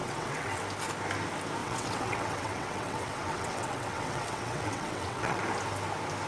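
Thin curry gravy simmering in a kadai: faint bubbling with many small scattered pops, over a low steady hum.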